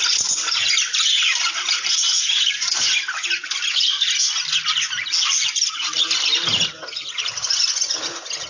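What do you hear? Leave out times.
A colony of budgerigars chattering continuously, many birds calling at once in a dense, high-pitched mass of calls.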